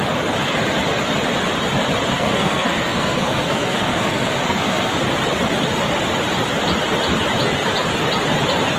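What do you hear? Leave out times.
Flash-flood runoff rushing steadily across a road.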